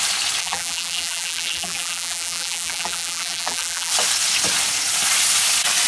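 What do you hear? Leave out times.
Potatoes frying in oil in an iron kadai over a wood fire.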